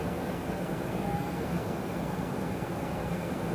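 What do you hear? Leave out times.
City bus running, heard from inside the cabin: a steady engine drone with a low hum that holds even throughout.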